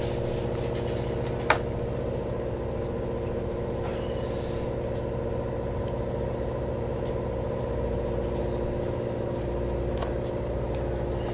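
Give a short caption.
A steady machine hum, a motor running at a constant speed. Over it come a few light clicks and scrapes from hand-applying fibreglass resin with a brush, a roller and a plastic mixing cup.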